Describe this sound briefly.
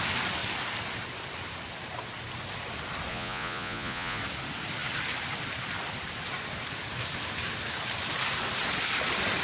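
Exterior rain ambience in a residential area: steady rain hissing with scattered drop ticks.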